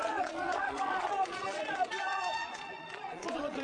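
Several voices shouting and calling over each other on an outdoor football pitch, with a steady high-pitched sound held for about a second midway.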